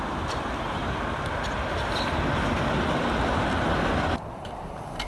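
Steady rushing outdoor noise with a few faint clicks, cutting off abruptly about four seconds in.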